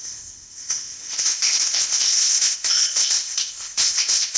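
Mustard and cumin seeds spluttering in hot oil for a tempering. It is a rapid, dense, uneven crackle that starts about a second in, once the cumin has gone in.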